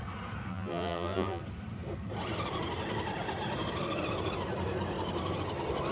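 Electric motor and gearbox of a scale RC crawler running under throttle as it works its wheels in a muddy, water-filled rut; the hum fills out and steadies from about two seconds in.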